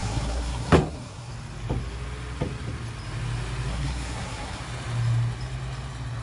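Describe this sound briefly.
Heavy diesel engine of an earthmoving truck or dozer running, its revs rising and falling.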